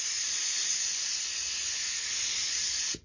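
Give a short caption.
Pressurised spray hissing from a nozzle aimed into a freshly tapped bolt hole, clearing out the tap shavings.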